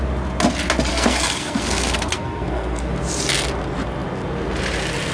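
Akadama, a granular clay bonsai substrate, being scooped and poured into a plastic pot. A few sharp clicks come about half a second in, then several short hissing rushes of grains pouring, near the middle and again near the end.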